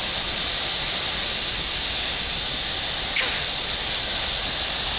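Steady hiss inside a Blue Angels jet's cockpit during a split-S, with a single sharp click about three and a half seconds in.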